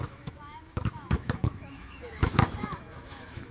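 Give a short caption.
Volleyballs being spiked and bouncing on a hard dirt court.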